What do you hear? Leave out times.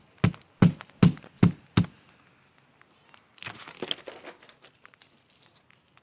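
Clear ice glaze on a car's windshield and wiper cowl being cracked and picked off by hand: crackling.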